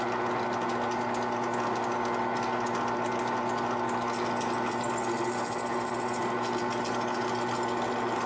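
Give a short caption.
Benchtop drill press running steadily with a hum, its twist bit drilling through a wooden knife-handle block.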